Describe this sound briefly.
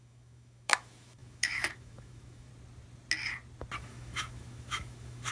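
Close-miked handling sounds: a brief rustle as a foam case insert is lifted.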